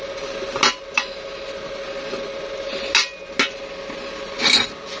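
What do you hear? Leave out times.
Steel tubes joined by a welded barrel hinge clinking and knocking against each other and the floor as the hinge is swung open and shut: scattered sharp metallic clanks, with a steady hum underneath.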